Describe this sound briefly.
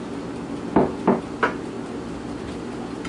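A metal fork clinking against a ceramic dinner plate while twirling noodles.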